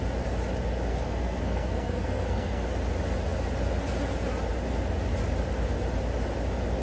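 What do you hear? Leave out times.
A swarm of flies buzzing steadily.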